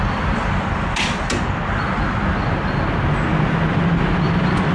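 Two sharp clicks, a third of a second apart, about a second in, from a CCS fast-charging connector on a Tesla Model 3 as the charging session gets going. Underneath is a steady low hum that grows a little stronger later on.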